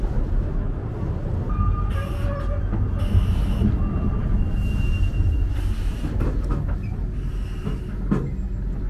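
Ikawa Line train running along the track, heard from inside the passenger car: a steady low rumble of wheels on rails. A faint high whine, typical of wheel squeal, comes in twice, about three and a half seconds in and again near the end.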